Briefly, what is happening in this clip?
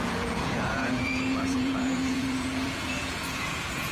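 Street traffic noise with vehicles running and people's voices in the background.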